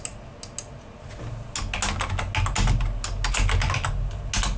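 Typing on a computer keyboard: a few scattered keystrokes at first, then a quick run of key presses through the middle, and two last clicks near the end.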